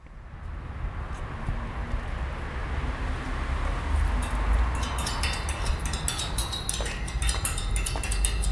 Faulerbad, Hallenbad, und Kunst auf der Liegewiese im Faulerbad